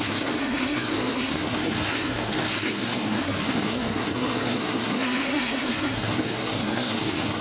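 Wooden roller coaster train running at speed along its track: a loud, steady rumble of wheels on rails mixed with rushing wind.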